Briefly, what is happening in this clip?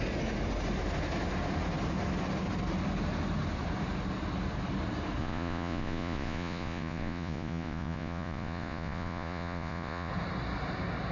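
A fire truck's engine fades as it drives away.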